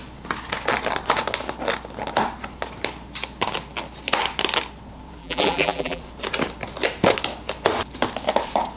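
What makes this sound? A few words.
plastic container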